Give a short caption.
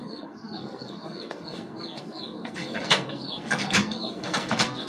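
Small birds chirping in rapid runs of short, high, falling notes.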